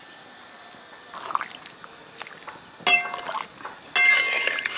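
Chopped tomatoes dropped into a wok of simmering curry, then two sharp clinks on the metal wok about three and four seconds in, each ringing on briefly.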